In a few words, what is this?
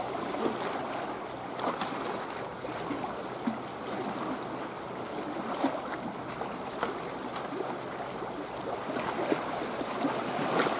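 waves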